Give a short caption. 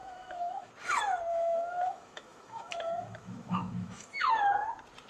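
A dog whining, about five drawn-out whimpers that each start high and slide down in pitch.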